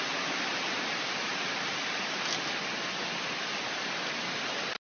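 Steady hiss of background noise with no engine running, a single faint tick about two and a half seconds in. The sound cuts out to dead silence just before the end.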